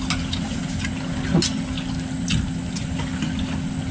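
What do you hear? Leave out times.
Fishing boat's engine running with a steady hum, with scattered sharp clinks of spoons on plates as people eat.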